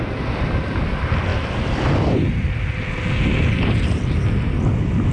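Wind buffeting the microphone of a camera on a moving bicycle: a loud, steady rush, heaviest in the low end, with a falling whoosh about halfway through.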